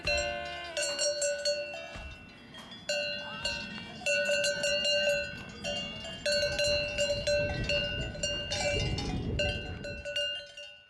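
Cowbells on grazing Highland cattle clanging irregularly, each stroke ringing on the same few bright tones. A low rumble swells near the end, and the sound then fades out.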